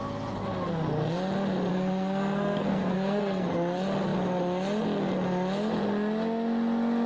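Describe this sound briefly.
Audi Quattro A2 Group B rally car's turbocharged 2.1-litre five-cylinder engine, heard from inside the cockpit, revving up and falling back again and again as it is driven hard through corners and gear changes.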